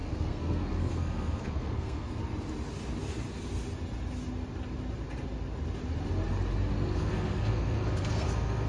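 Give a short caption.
Scania DC9 five-cylinder 8.9-litre diesel engine of a Scania K230UB bus, heard from inside the cabin.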